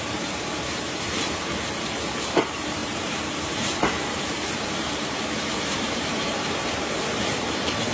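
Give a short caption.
Steady hiss of water spraying from an automatic train-wash gantry.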